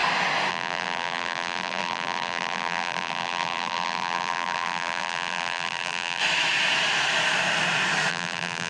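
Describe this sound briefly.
Airbus A321 jet engines at taxi power, a steady whine with several held tones over a rushing noise.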